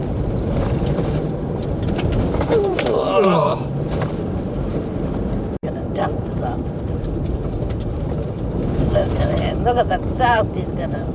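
Cabin noise of a 4WD driving fast over gravel corrugations: a steady, dense rumble of tyres and engine. A voice comes over it about two and a half seconds in and again near the end, and the sound drops out briefly about five and a half seconds in.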